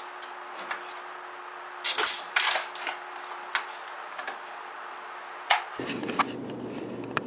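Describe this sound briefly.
Sharp clicks and clatter of riveting work on aluminium engine baffles.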